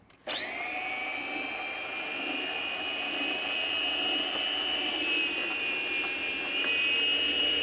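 Meat Your Maker electric meat slicer switched on about half a second in: its motor spins up with a short rising whine, then runs steadily with a high whine while meat is fed through the circular blade.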